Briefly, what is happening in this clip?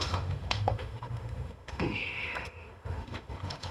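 Scattered clicks and knocks of metal hand tools being handled, over a low hum.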